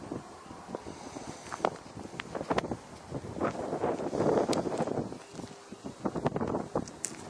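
Wind buffeting the microphone in uneven gusts, strongest about halfway through, with scattered short clicks and knocks.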